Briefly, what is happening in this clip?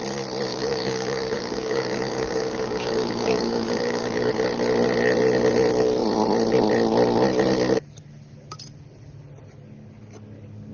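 Pneumatic air chisel running against stone as it cuts along a template outline. Its buzz rises and falls in pitch as it works.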